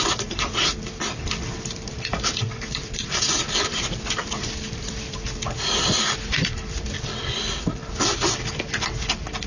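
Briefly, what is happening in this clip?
Close-miked eating sounds from gnawing braised sheep's head meat: wet chewing, sucking and lip smacks with many small clicks.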